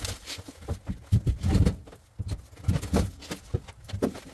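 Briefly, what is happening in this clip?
Wood and kindling being handled at a wood stove while a fire is lit.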